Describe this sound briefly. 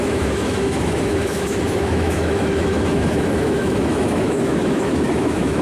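Freight train of covered hopper cars rolling past at trackside: a steady, loud rumble and clatter of steel wheels on rail.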